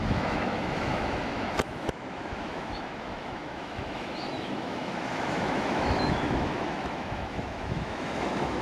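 Small sea waves breaking and washing up a sandy beach, with wind buffeting the microphone in low rumbling gusts.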